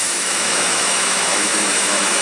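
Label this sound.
machinery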